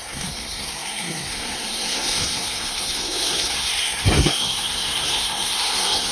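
Zip-line trolley running along a steel cable: a whine rising in pitch as it picks up speed, over a rush of wind on the microphone, with one thump about four seconds in.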